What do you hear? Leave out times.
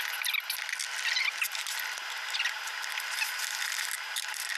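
A hand brushing and scraping drill shavings across a laminated tabletop: a dense scratchy rustle with many small clicks.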